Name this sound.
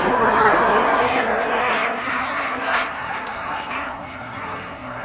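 turbine engine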